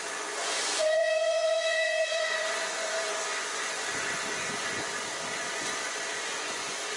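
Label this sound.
steam locomotive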